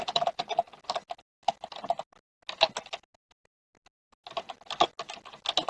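Computer keyboard typing in short runs of faint keystrokes, pausing for about a second and a half in the middle before a final run of keys.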